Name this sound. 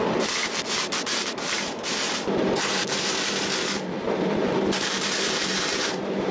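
MIG welder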